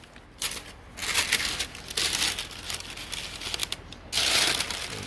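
Tissue paper lining a sneaker box rustling and crinkling as it is handled, in several short bursts.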